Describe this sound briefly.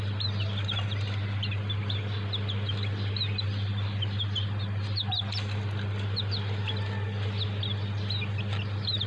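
Chicks peeping all the while: a dense run of short, high, falling cheeps, over a steady low hum.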